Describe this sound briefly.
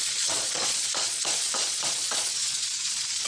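Moringa (drumstick) leaves frying in oil in a pan with a steady sizzle, while a spatula stirs them and scrapes against the pan.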